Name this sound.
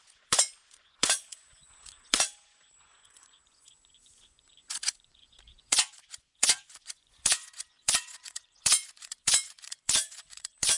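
gunshots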